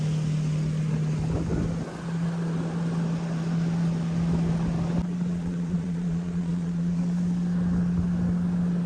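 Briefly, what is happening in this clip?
Jet ski running at speed over choppy sea: a steady engine drone under heavy wind buffeting on the microphone and rushing water.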